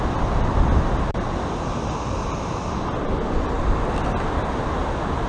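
Steady low rush of water pouring over the nearby dam falls, with a brief dropout about a second in.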